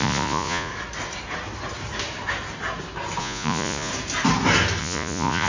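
A dog running up and down concrete stairs: many quick taps and scrabbles of its paws on the steps, mixed with the dog's own short vocal sounds.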